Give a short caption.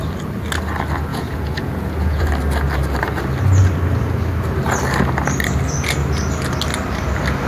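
Two cats chewing dry kibble, with scattered small crunches, over a steady low background rumble.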